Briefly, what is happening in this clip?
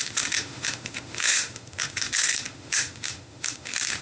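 Rapid plastic clicking and clacking of a 3x3 speedcube being turned at speed.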